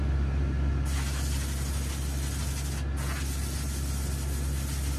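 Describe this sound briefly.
Steady machine hum of IMAX 70mm projection-booth equipment.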